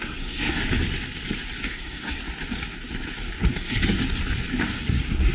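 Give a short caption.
Mountain bike riding over rough, rocky trail: the tyres roll over rock and roots, and the bike knocks and rattles often.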